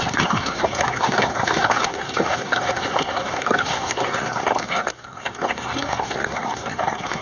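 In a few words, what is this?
water splashing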